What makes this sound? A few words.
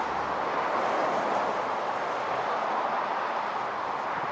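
train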